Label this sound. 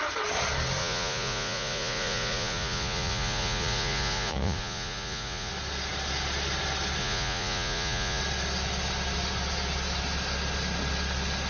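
car engine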